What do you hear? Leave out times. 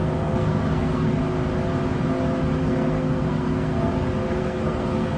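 Wrightbus StreetDeck Hydroliner hydrogen fuel-cell double-decker bus humming steadily while standing still, heard from the upper deck: an even hum with several steady tones over a low rumble.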